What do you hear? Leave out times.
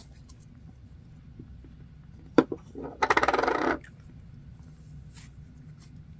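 Cloud slime being handled, pulled from its tub, squished and stretched by hand, giving soft tearing and crackling sounds.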